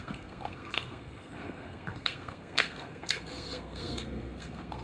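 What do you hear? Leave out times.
A person chewing and crunching pani puri (golgappa), the crisp fried hollow shells breaking up into many quick crackles in the mouth.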